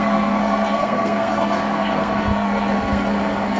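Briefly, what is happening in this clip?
Steady electrical hum with a few faint clicks and mouth sounds of eating by hand.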